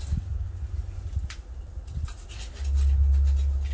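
A knife working on a hanging goat carcass, with faint rubbing and a few light clicks as flesh and hide are cut and pulled. Under it runs a low rumble that swells in the second half and is the loudest sound.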